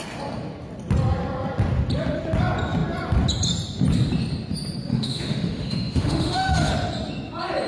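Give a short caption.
Basketball bouncing on a gym floor during play, repeated knocks under shouting voices of players and spectators, echoing in a large hall.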